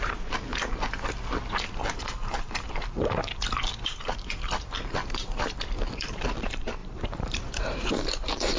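Close-miked chewing of a mouthful of mianpi, slippery wide cold-skin noodles with shredded cucumber and carrot: a dense, irregular run of wet mouth clicks and crunches.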